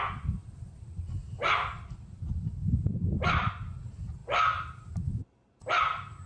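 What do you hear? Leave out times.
A dog barking.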